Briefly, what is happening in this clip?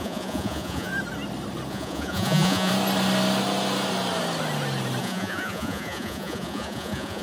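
Heavy vehicle running steadily.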